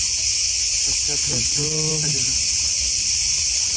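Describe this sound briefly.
Steady high chirring of an insect chorus throughout.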